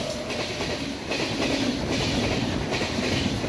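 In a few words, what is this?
passing train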